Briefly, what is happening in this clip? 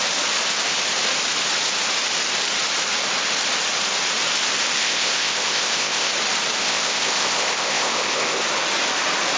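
John Deere combine running as it harvests corn: a steady, even rushing noise of the machine working and stalks feeding through the corn head.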